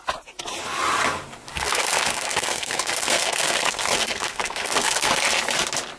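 Anti-static bag crinkling and crackling as a motherboard is slid out of it, starting about one and a half seconds in after a few light taps.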